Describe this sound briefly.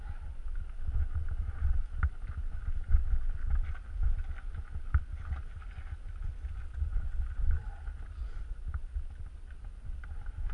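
Mountain bike rolling down a rocky, gravelly singletrack, its tyres and frame rattling over the stones, with wind buffeting the microphone as a heavy, uneven rumble.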